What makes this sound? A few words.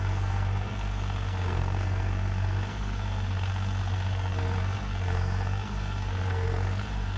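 excavator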